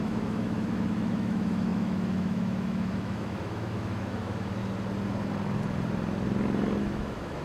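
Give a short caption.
A motor engine running steadily with a low, even drone.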